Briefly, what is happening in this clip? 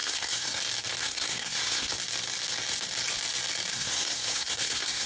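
Arc welding on a truck's sheet-metal floor pan.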